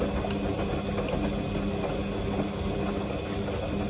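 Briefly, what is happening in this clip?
Samsung front-loading washing machine in its wash phase, the drum turning wet dark laundry: a steady motor hum with the wash load churning and a few sharp clicks.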